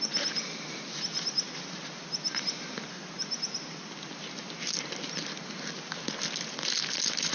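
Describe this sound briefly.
Handling noise as a small bass is unhooked with pliers and laid on a measuring mat beside a plastic bag.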